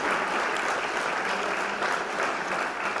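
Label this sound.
crowd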